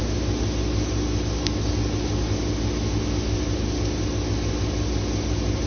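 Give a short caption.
Steady low rumble with a constant hum on top, unchanging throughout.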